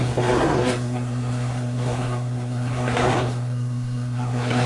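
Soft rustling and shuffling of a caver moving on the cave floor, in a few short swells: near the start, about three seconds in, and near the end. A steady low electrical hum runs underneath.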